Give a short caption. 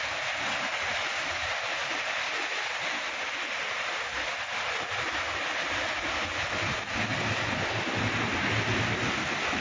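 Heavy rain falling steadily, an even hiss.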